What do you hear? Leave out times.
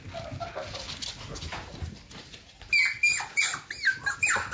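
Cockapoo puppies at play, giving short, high-pitched yips and whines scattered throughout, mixed with small clicks and taps.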